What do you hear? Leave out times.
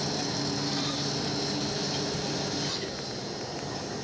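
Veneer peeling lathe running: its electric motor and chain-driven spiked rollers make a steady hum with mechanical rattle.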